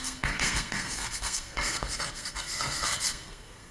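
Chalk writing on a chalkboard: quiet scratching strokes with a few sharp taps of the chalk against the board, stopping shortly before the end.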